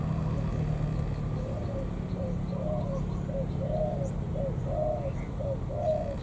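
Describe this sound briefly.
Spotted dove cooing.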